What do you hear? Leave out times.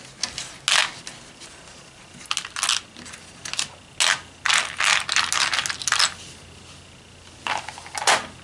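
Small plastic miniature toys clicking and clattering against one another and the plastic box as they are shifted around inside a clear plastic storage box, in scattered runs of sharp clicks with quiet gaps between.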